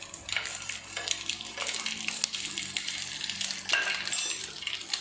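Halved boiled eggs frying in butter in a non-stick pan, a steady sizzle, with clinks and scrapes of a knife and spoon on the pan as the eggs are turned over.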